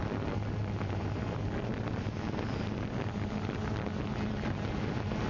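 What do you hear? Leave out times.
DJI Phantom 2 quadcopter's electric motors and propellers giving a steady drone-like hum, picked up by the camera carried on it, with wind buffeting the microphone.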